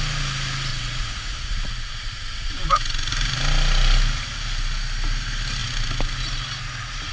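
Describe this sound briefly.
ATV (quad) engine running steadily as it rides along a rough dirt trail, a low drone throughout.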